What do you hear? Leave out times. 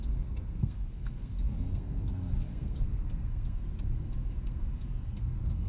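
Steady low rumble of a car's engine and tyres on a wet road, heard inside the cabin.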